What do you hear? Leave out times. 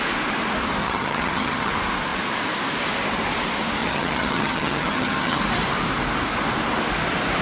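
Steady city road traffic noise, a continuous wash of passing vehicles.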